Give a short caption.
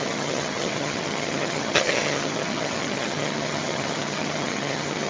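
A steady rushing hiss.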